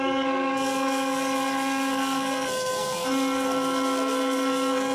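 Two long, steady horn blasts on one unchanging pitch, each about three seconds long with a short break between them.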